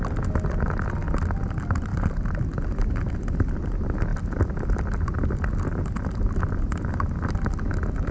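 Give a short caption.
Wind blowing on the microphone over the steady rush of surf, with a fine crackle throughout.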